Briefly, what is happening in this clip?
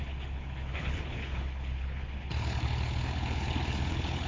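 Swaraj tractor's diesel engine running under load as it pushes soil.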